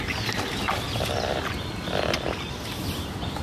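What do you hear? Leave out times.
Rural outdoor ambience with birds calling.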